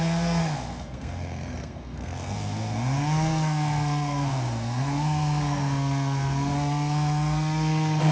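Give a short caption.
Chainsaw cutting into the base of a leaning tree trunk.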